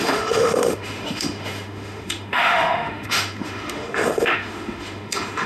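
Someone eating soup with a metal spoon: sharp clicks of the spoon against the bowl, with a slurp a little under two and a half seconds in and softer mouth and chewing sounds.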